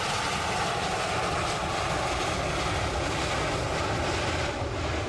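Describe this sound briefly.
Twin rear-mounted jet engines of a business jet at high power during its takeoff run.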